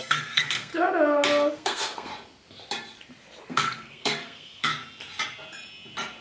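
Metal spoons clinking and scraping against steel bowls and brass plates, a string of sharp irregular clinks.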